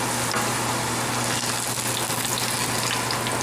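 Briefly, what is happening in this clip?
Sliced onions sizzling steadily in hot oil in a frying pan, with a few sharp clicks of metal tongs against the pan as the fried onions are lifted out.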